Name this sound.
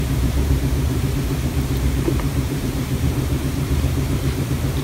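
hum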